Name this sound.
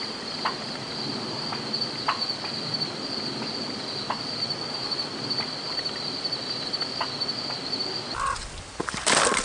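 insect, twigs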